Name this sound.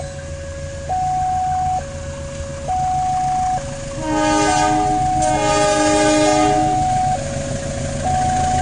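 train horn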